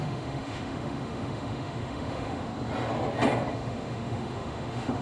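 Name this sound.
wok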